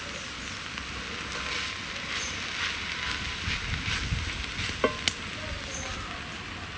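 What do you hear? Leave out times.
A wooden spoon scraping and tapping as the drumstick-leaf stir-fry is served from a steel pot onto a plate, over a steady crackling hiss like frying.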